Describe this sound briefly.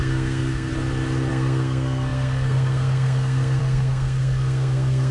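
40 hp outboard motor of a passenger launch running at a steady cruising speed, one constant drone, over the hiss of the churning wake and wind.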